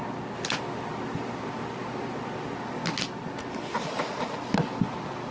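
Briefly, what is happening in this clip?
Handling noise from plastic card holders.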